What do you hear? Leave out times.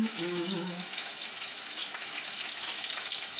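Sesame-crusted tuna steaks searing in hot oil in a frying pan: a steady sizzle with small crackles.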